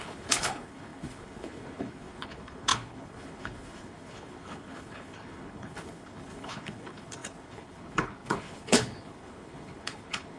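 Scattered light clicks and taps of a small screwdriver and screws being handled while screws are undone from a multimeter's circuit board, with a sharper click about eight and a half seconds in.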